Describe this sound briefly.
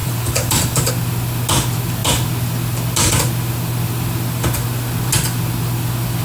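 Keystrokes on a computer keyboard: scattered, irregular key clicks with pauses between them, over a steady low hum.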